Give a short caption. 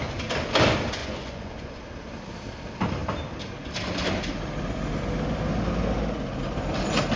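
Freightliner Condor refuse truck with an Amrep Octo automated side-loader: its engine runs steadily while the hydraulic arm grabs, lifts and dumps a trash cart and reaches for the next.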